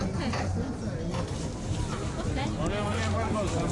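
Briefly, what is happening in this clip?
Knife slicing grilled beef and sausages on a wooden cutting board, the blade tapping on the board now and then, under steady chatter of nearby voices.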